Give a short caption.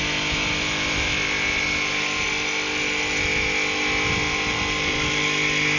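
Richpeace single-needle frame-type quilting machine stitching: the needle head working and the gantry motors driving it across the frame, giving a steady mechanical running hum.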